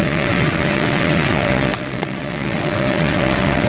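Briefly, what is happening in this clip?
Steady drone of the electric air blowers that keep the inflatable bounce houses up.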